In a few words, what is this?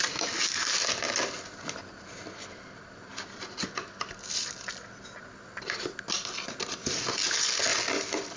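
paper bag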